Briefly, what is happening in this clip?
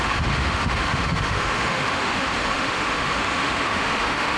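Level crossing warning bell ringing continuously while the crossing lights flash, over the idling engines of the waiting vehicles.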